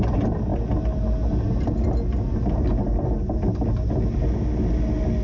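Linde H20 EVO forklift running steadily while plowing snow, with repeated clanks and rattles over the steady engine sound.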